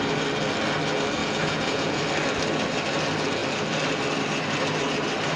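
Metal-turning lathe running with its chuck spinning: a steady mechanical hum carrying a few constant tones.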